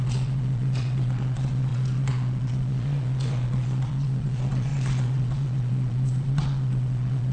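Laptop keyboard keystrokes, irregular single clicks spaced about half a second apart as a terminal command is typed and output paged through, over a steady low hum.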